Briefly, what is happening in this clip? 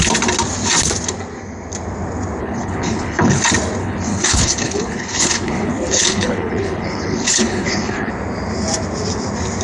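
Irregular sharp slaps and knocks, about fifteen of them, as a white pigeon strikes at a person's hand held close to it.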